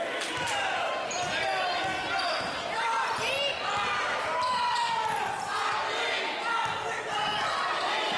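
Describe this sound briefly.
Basketball bouncing on a hardwood gym floor during live play, with voices of players and spectators that echo in the large hall.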